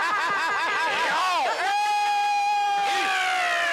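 A person's voice, quickly wavering up and down in pitch, then holding one long note for about a second that slides down near the end.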